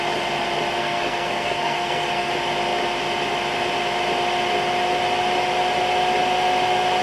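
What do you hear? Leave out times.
Chinese diesel heater's combustion-air blower fan running at about 3,000 rpm with a steady whine that slowly rises in pitch and gets a little louder as the fan speeds up through the heater's start-up preheat stage.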